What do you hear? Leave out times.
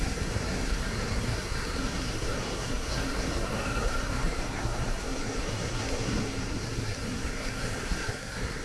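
Royal Enfield Super Meteor 650's parallel-twin engine running at a steady cruise, heard from the rider's seat with wind rush over the microphone.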